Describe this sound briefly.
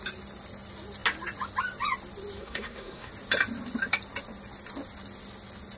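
Whole fish frying in hot oil in a wok: a steady sizzle with scattered crackles and sharp pops of spattering oil.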